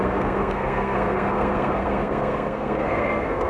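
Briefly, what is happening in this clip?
Car driving on a highway, heard from inside the cabin: a steady hum of engine and tyre noise.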